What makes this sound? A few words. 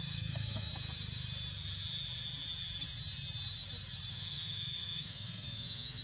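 insects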